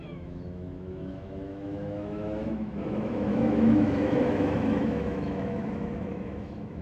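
A motor vehicle's engine passing by, growing louder to a peak about four seconds in, then fading away. A kitten gives a short meow right at the start.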